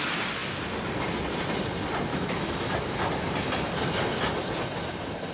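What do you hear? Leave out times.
Freight train of open gondola wagons rolling past.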